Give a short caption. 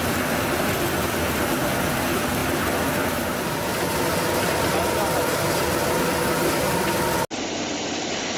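Cocoa processing machines running, in three takes.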